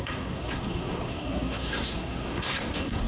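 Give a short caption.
Scattered light clicks and scrapes of a DDR3 laptop RAM stick (SO-DIMM) being handled, slid into its memory slot on a circuit board and pressed down to seat it, over quiet room tone.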